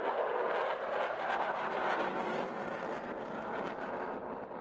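Jet engine noise from a Eurofighter Typhoon fighter flying past during a display, a dense steady rush that eases slightly near the end as it pulls away.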